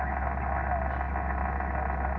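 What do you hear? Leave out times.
Single-sideband voice coming in on 20 metres through an Icom IC-7000 transceiver's speaker: a distant ham station's thin, narrow-band voice, replying over steady band hiss.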